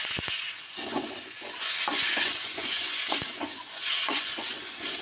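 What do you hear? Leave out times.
Freshly added chopped tomatoes sizzling in hot mustard oil and spices in a steel kadhai, stirred with a steel ladle that scrapes and clicks against the pan.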